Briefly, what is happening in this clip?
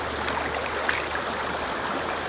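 Shallow river water rushing steadily over a cobble bed and small riffles, a continuous even rush with light burbling.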